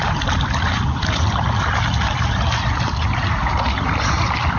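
Shallow standing floodwater on a grass lawn sloshing and trickling as bare feet wade and step through it, with a few sharp splashes near the end, over a low steady rumble.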